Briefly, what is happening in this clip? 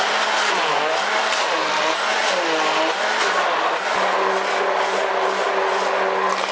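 A 450 W immersion blender runs, whirring as it purées cottage cheese, eggs and sugar into a smooth batter.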